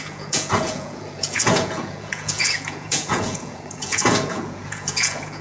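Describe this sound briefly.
Flat-plate blister packing machine running in its intermittent cycle.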